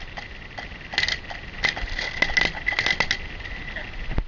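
Airsoft skirmish: scattered sharp cracks of airsoft guns firing and BBs smacking into plywood walls, bunching into quick runs of hits around two and three seconds in, with a loud hit near the end.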